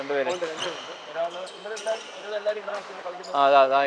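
Sharp, irregular hits of badminton rackets striking shuttlecocks, roughly every half second, under quiet, indistinct talk.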